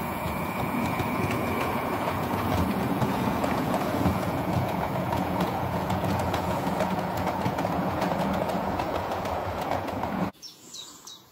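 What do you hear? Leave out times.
Model train, a diesel locomotive with its coaches, running along the layout track: a steady clatter of wheels and motor with many small clicks from the rail joints.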